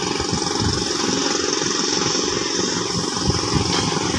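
Hydraulic excavator's diesel engine running steadily while it digs broken rock in a pit.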